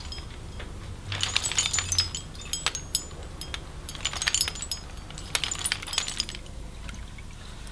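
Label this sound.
heat gun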